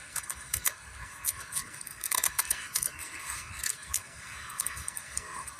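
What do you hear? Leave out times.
A brand-new fixed-blade knife carving chips off a dry, weathered stick.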